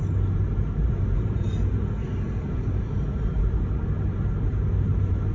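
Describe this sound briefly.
Steady low rumble of a car, heard from inside the cabin.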